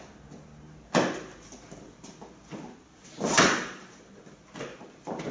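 Thumps and slaps of a two-person martial-arts strike drill on a gym mat, from sharp steps and a hand strike landing. There are two loud hits, one just over half a second in and a stronger one near three and a half seconds in, with lighter knocks a little later.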